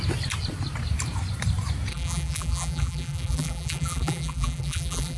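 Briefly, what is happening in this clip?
A person chewing and biting crisp raw fruit, with many irregular crunching clicks over a steady low rumble.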